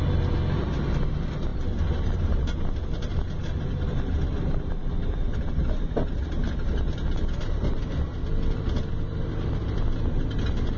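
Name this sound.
bus engine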